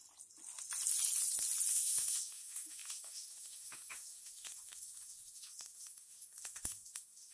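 Hot oil sizzling and crackling in a non-stick frying pan as a tempering of mustard seeds, cumin, chana and urad dal, garlic and dried red chillies fries, with scattered sharp pops of seeds. About half a second in, a louder hiss swells for about a second and a half, then settles back to a low crackle.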